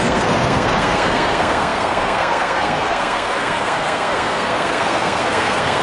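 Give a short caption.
Small sea waves washing onto a sandy beach.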